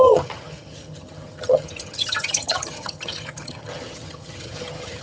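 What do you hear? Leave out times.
A cat meows loudly.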